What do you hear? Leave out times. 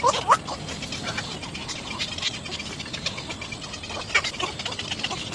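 Little egret chicks calling in the nest: a rapid clicking chatter throughout.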